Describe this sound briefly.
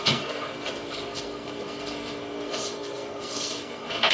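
Kitchen dishes being handled on a countertop.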